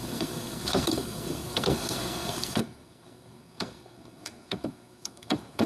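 Sharp plastic clicks and clacks from the 2025 Chevrolet Trax's gear shifter assembly being worked by hand, its shift-lock release lever held up so the shift lever can move through the gears. About a dozen irregular clicks, a few close together near the end.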